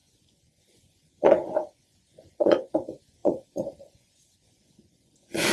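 A man's short wordless vocal sounds, several in a row, then a sharp breath in near the end.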